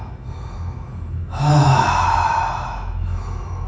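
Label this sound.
breathing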